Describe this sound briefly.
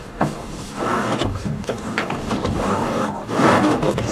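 A large shark thrashing at the surface beside a fishing boat: water splashing and slapping against the hull, with irregular sharp knocks and splashes throughout.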